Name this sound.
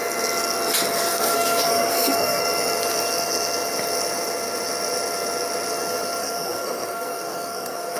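electrical hum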